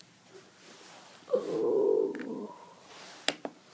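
A person's growl, rough and about a second long, starting about one and a half seconds in. Then a couple of sharp knocks of a plastic action figure on a wooden floor near the end.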